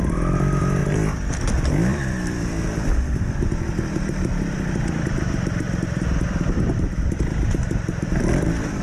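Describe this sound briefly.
Trials motorcycle engine running at low revs with repeated short throttle blips, its pitch rising and falling several times as the bike is eased over obstacles.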